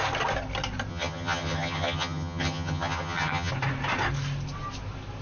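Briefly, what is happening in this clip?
Metal wire whisk beating yogurt with a little water in a ceramic bowl: a rapid, uneven run of clicks as the wires strike the bowl.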